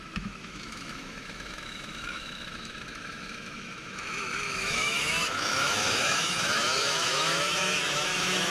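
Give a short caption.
Moped engine running, its pitch climbing and falling with the throttle.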